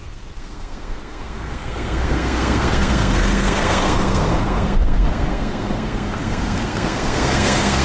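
Two small trucks drive past close by, one after the other, their engine hum and tyre noise swelling and fading. A green light cab-over truck passes about three and a half seconds in, and a white kei truck passes near the end.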